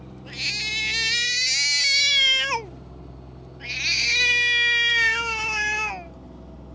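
A feral cat yowling: two long, drawn-out calls, each over two seconds, that slide down in pitch at the end. These are the threat yowls of a cat squaring up to another cat.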